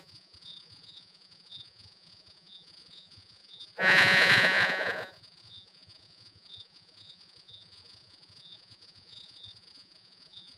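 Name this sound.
crickets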